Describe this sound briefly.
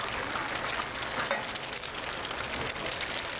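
Meat patties and eggs sizzling in oil on a steel flat-top griddle, a steady dense hiss with frequent short clicks from metal spatulas against the plate.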